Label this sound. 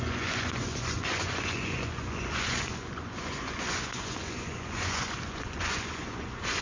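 footsteps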